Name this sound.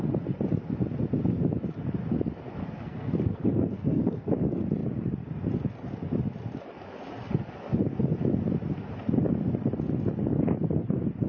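wind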